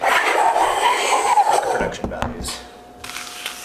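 Handling noise from a camera being moved and set down on a desk: about two seconds of loud rubbing and rustling, then a few light knocks as it settles.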